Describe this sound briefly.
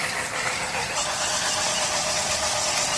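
Small brushed DC motor driving a miniature concrete pump, running with a steady high whine and a light rattle from the mechanism.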